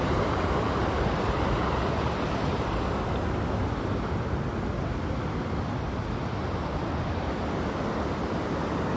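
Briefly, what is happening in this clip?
Waterfall and river rapids rushing steadily, a continuous even wash of water noise.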